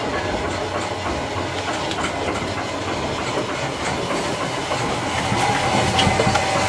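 Steam plant of a coal-fired steam tug running, heard below decks: a steady hiss and low hum with a rapid mechanical clatter. It cuts off abruptly near the end.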